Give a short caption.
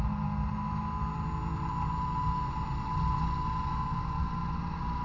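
Honda S2000's four-cylinder engine at high revs under throttle, heard from inside the cabin, with an aftermarket Fujitsubo Power Getter exhaust.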